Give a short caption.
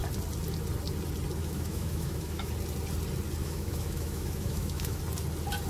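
Sliced onions frying in a little oil in a pot.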